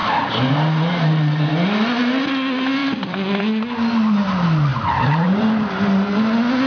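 Škoda Fabia S2000 rally car's four-cylinder engine driven hard through a corner, its pitch climbing and dropping with several gear changes and a deep lift about halfway through. Under it, tyres scrabble on loose gravel.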